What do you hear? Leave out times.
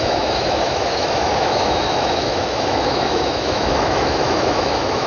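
Designed night-time sci-fi ambience.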